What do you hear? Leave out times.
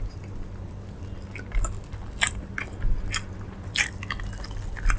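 A person eating close to the microphone.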